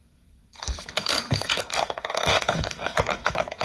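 Clear plastic takeout container with its lid being handled and pried open: a dense run of crinkling and sharp clicks starting about a second in.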